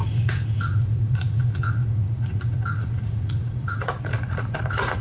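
Light clicks and taps of small plastic and metal parts being handled inside the opened syringe pump's housing during reassembly, scattered at first and then a quick run of clicks near the end, over a steady low hum.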